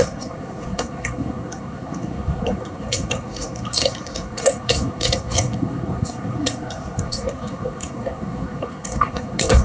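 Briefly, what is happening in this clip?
Small clicks and taps of hands working a red wire into a miniature circuit breaker's terminal, the wire and fingers knocking against the plastic breaker and the terminal block.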